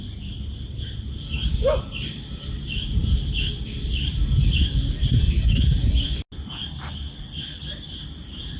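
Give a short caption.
Open-air hilltop ambience: wind rumbling in gusts on the microphone, birds chirping, and a steady high insect buzz.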